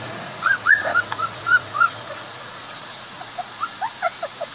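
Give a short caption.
Three-week-old Beauceron puppies whimpering and squeaking: many short, high cries, often in quick runs, while they jostle to nurse.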